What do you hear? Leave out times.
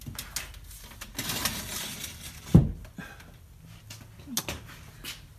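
A large glass sheet being slid back into a wooden rack among other glass sheets: scraping and light clinks and knocks.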